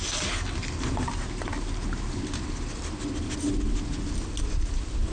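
Puppies play-fighting: faint growling and scuffling, with scattered small clicks and a steady low rumble.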